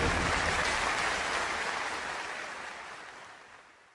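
An even, hiss-like wash of noise with no clear tones, the closing tail of a recorded soundtrack, fading out steadily and gone about three and a half seconds in.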